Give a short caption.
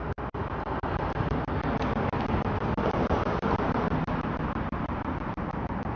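A road vehicle passing.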